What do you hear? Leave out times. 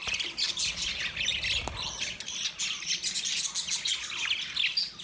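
A flock of budgerigars calling all at once, a dense, continuous chatter of rapid high chirps, warbles and squawks over one another with no pauses.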